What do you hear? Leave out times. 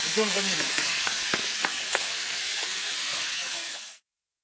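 Gunfire in a street battle: many sharp shots over a continuous din of firing.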